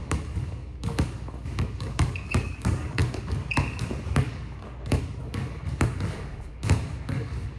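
Basketball being dribbled on a hardwood gym floor: steady bounces, about two to three a second, echoing in a large hall. Twice near the start there is a short high squeak of sneakers on the floor.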